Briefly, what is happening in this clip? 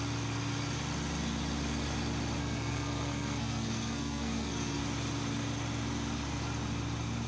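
Kubota B2601 compact tractor's three-cylinder diesel engine running steadily under load while driving a Land Pride FDR1660 finish mower through tall, dense grass.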